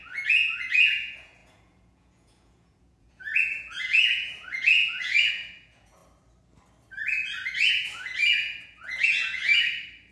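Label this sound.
cockatiel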